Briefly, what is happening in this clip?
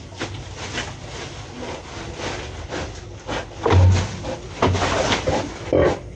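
Native pig sow grunting and rustling the dry leaf bedding as she roots, shifts and lies down.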